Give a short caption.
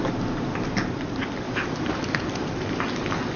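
Cats eating turkey meat: quick, irregular wet smacking and chewing clicks.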